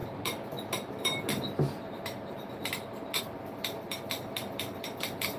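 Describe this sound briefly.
Metal spoon clinking and tapping against a small ceramic bowl while a thick sauce is stirred: many sharp, irregular clinks.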